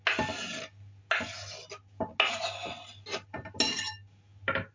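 Cutlery clinking and scraping against dishes in about five separate strokes, a few of them drawn out like a spoon scraping a container.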